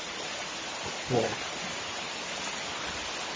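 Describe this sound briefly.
Steady rushing of rainwater runoff flowing along an open drain channel after heavy rain.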